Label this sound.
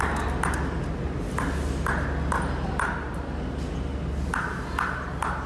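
metal striking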